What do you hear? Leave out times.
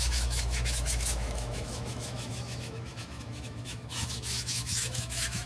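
Sandpaper rubbing back and forth over primed sheet metal in rapid, even strokes: a primed car engine bay being hand-sanded smooth before paint.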